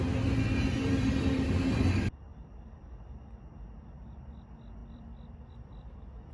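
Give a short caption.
Freight train of covered hopper cars rolling past, with loud steady wheel-on-rail noise and a low hum.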